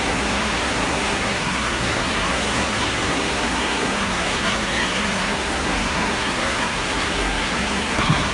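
Steady hiss of heavy rain falling, with a couple of small knocks near the end.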